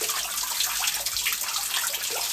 Soundscapes > Other
Water falling into a tank
Date and Time: 17/05/2025 9h17 am Venue: Moreira do Lima, Ponte do Lima Sound type: Signal- usually keynote sound but deliberately emphasized Type of microphone used: Iphone 14 omnidirectional internal microphone (Dicafone was the application used) Distance from sound sources: 1m
falling, nature, tank, water